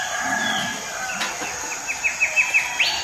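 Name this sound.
rooster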